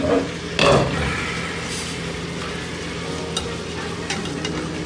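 Burger patties sizzling in a frying pan. About half a second in, a glass pan lid is set down with one loud clatter and a short ring, and a metal spatula clicks against the pan a few times later on.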